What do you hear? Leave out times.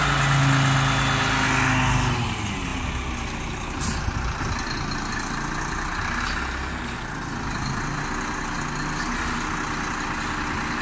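Front-loading garbage truck's diesel engine revved.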